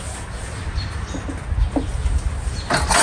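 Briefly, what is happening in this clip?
Raw lamb pieces handled on a long metal skewer over a steel plate.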